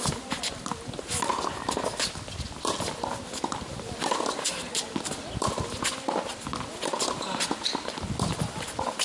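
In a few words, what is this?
tennis racket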